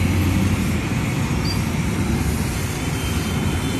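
High-pressure water jet from a pressure-washer gun hissing steadily as it blasts a foam-covered scooter. The electric 3 HP triplex plunger pump runs underneath with a steady low hum.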